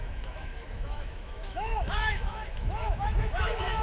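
Short shouted calls from players on a soccer pitch, starting about two seconds in and coming several times, over a steady low rumble of open-air field noise.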